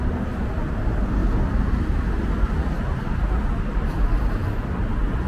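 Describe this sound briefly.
City street ambience: a steady rumble of road traffic, with no single event standing out.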